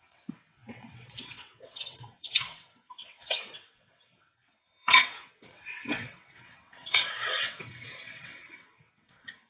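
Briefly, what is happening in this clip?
A person chewing ribs with the mouth close to the microphone: wet smacking, sucking and clicking mouth sounds at irregular intervals.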